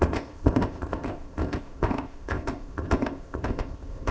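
A small screw being hand-driven into a plastic motorcycle lower fairing, with short clicks about twice a second as it is turned.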